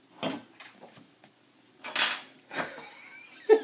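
A mixing bowl being handled while soda bread dough is worked by hand: a few short knocks and scrapes, the loudest a sharp noisy burst about two seconds in. A short voice sound comes near the end.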